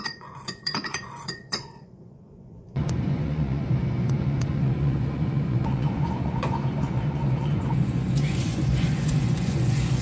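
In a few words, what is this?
frying pan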